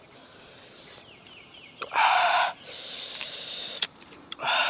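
Two loud, sharp breaths drawn in hissing through the mouth, about two seconds in and again near the end, as from the burn of chilli while eating a spicy salad.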